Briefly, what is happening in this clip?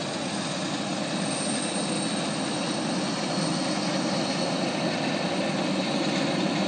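Boeing 747-400's four jet engines running steadily as the jumbo jet taxis past.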